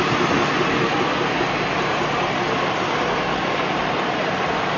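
Steady engine noise of motor vehicles running, without any single sudden event.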